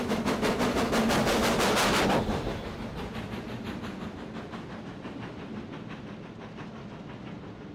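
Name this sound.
steam train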